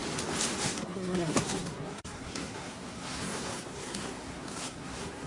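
Cotton pillowcases rustling and swishing as pillows are pushed and shaken into them, in a run of uneven swishes.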